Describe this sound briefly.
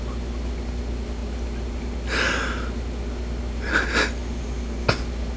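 Stifled, breathy snorts of suppressed laughter.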